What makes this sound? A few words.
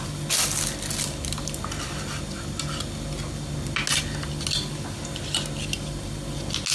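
pouring water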